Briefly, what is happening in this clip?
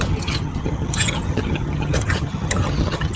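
A person chewing a mouthful of al pastor taco close to the microphone.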